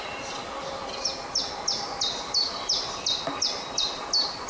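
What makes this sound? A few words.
chirping animal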